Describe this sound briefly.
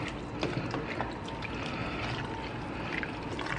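Shredded cabbage and broth being stirred in a soup pot with a metal slotted spatula: wet rustling and liquid sounds with scattered small clicks.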